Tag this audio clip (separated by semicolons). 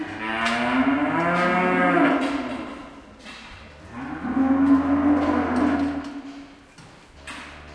2020; Cows; Farm; Jylland; Metalic; Stable